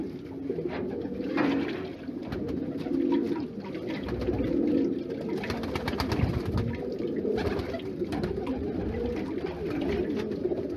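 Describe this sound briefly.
Domestic pigeons cooing continuously, several birds overlapping in a steady low, warbling murmur.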